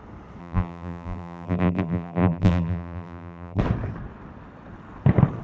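Fireworks salute: aerial shells bursting overhead in a run of sharp bangs at uneven intervals, some coming in quick clusters of two or three.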